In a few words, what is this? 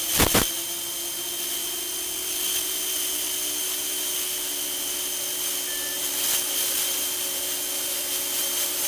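quadcopter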